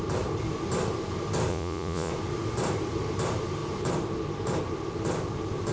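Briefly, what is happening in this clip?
A 12-volt diesel air heater running.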